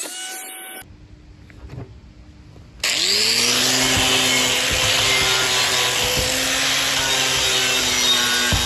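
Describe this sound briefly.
Corded angle grinder with a flap disc grinding paint and rust off a curved steel sheet: a steady motor whine over a harsh rasp. There is a brief quiet gap early on.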